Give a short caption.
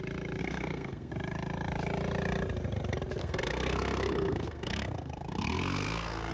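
Small dirt bike engine revving up and down as the bike is ridden across dirt, its pitch climbing and dropping several times.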